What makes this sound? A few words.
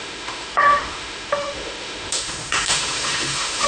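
knife chopping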